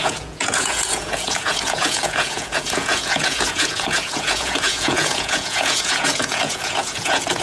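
Thick strawberry syrup boiling in an aluminium pot, its bubbles popping in a rapid, irregular crackle while a spatula stirs and scrapes the pan; the crackle starts a little under half a second in. The popping shows the syrup has thickened and is ready.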